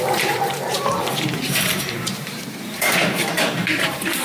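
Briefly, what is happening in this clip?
Puppies about six weeks old scuffling and play-fighting on a vinyl floor, with claws clicking and short squeaky puppy yips.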